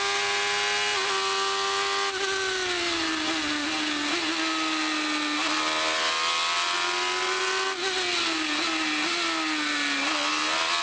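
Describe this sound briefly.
A Formula 1000 race car's 1000 cc motorcycle engine running at high revs through a lap. Its pitch holds high on the straights with brief breaks at the gear changes. The pitch drops and climbs back as the car slows for corners.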